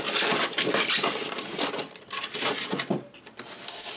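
Hands pulling parts out of a moulded polystyrene foam packing case: a dense rustling and scraping for about two seconds, then scattered clicks and knocks, with a sharp click near the end.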